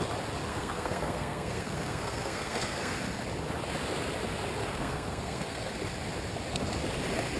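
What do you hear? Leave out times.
Storm floodwater rushing and churning as whitewater through a canal outflow, a steady unbroken rush of water.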